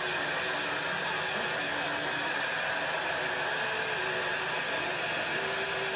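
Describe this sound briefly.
Handheld hair dryer blowing steadily as wet hair is blow-dried.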